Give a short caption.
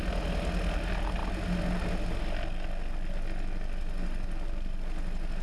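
Single-engine Cessna's piston engine and propeller running steadily at low taxi power, heard from under the wing as the plane taxis.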